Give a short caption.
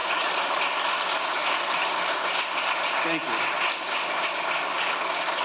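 Audience applauding in a standing ovation: a long, steady round of clapping from a large crowd.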